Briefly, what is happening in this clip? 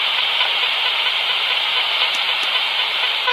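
Magnum 1012 handheld HF transceiver giving steady receiver static hiss as it is tuned across empty frequencies on the 11-metre band.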